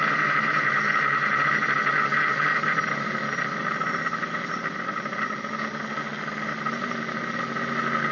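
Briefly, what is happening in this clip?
DJI Flame Wheel F550 hexacopter's six electric motors and propellers whining steadily, heard from a camera mounted on the airframe.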